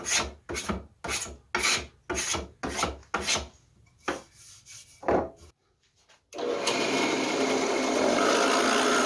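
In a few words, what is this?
spokeshave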